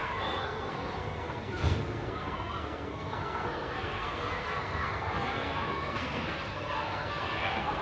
Children playing in schoolyard, Istanbul
sounds of many children playing in a schoolyard